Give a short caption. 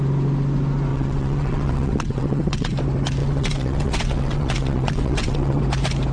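Helicopter drone heard from inside the cabin, with a semi-automatic rifle fired in quick strings of shots.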